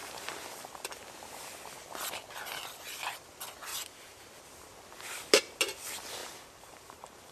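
A metal spoon stirring thick soup in a metal camping pot, scraping against the pot, followed a little after halfway by two sharp metal clinks in quick succession.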